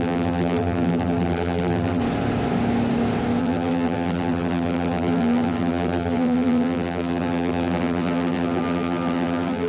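Househam self-propelled sprayer's engine and drive running steadily, a constant drone with a hum, heard inside the cab while the machine travels along the field boundary.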